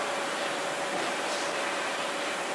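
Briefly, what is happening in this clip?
Powered roller for ridge tiles running over concrete mortar on the mould, amid tile-making machinery: a steady hum under a constant noisy din, with scattered clicks and knocks.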